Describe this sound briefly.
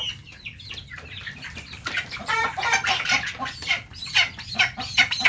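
Chickens squawking and clucking as one is caught and held by the wings and legs, with feathers rustling as it struggles.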